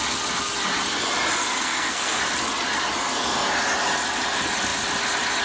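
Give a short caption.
Vacuum cleaner running steadily, its hose and nozzle sucking loose rust and dirt off the floor of a furnace's blower compartment.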